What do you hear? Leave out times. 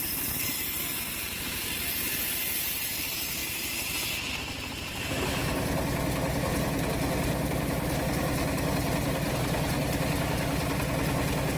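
Engine driving a homemade band sawmill, running steadily under continuous machine noise. Its sound changes a few times along the way.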